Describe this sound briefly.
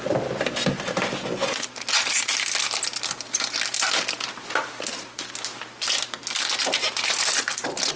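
Water from a tap running into a kitchen sink, with small clinks and knocks of things being handled. Scattered light clicks come first.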